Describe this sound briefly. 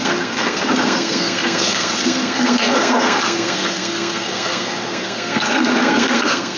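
Doosan hydraulic excavator running while it breaks up a brick-and-concrete building.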